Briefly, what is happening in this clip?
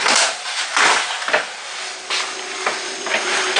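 Footsteps on a wooden floor: irregular knocks and thuds as someone walks through a house, with a faint steady hum underneath.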